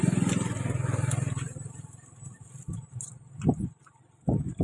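A motor vehicle passing close by: a low, rapidly pulsing engine rumble that swells in the first couple of seconds and then fades away. A few brief low thuds follow near the end.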